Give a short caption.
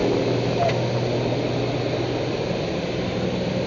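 Light aircraft's engine and propeller droning steadily, heard from inside the cabin with wind noise.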